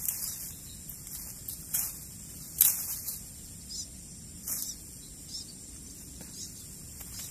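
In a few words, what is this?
branches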